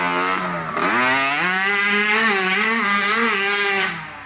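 Small dirt bike engine revving hard under throttle: its pitch drops sharply about a second in, then climbs and holds high with small wavers before fading away near the end.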